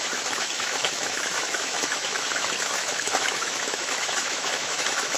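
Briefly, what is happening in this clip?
Smouldering campfire embers crackling and hissing steadily.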